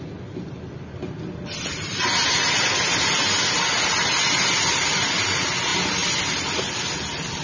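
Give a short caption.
Wheat-flour and bottle gourd batter sizzling on a hot non-stick tawa.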